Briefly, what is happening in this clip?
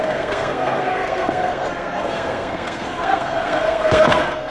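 Cricket ground crowd murmuring steadily.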